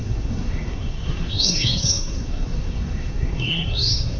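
A small bird chirping: two short phrases of quick, high, rising notes about two seconds apart, over a faint steady low rumble of background noise.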